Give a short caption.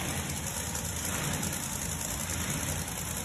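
Monster truck engine running loud as the 'Rat Nasty' truck is driven around the dirt arena floor.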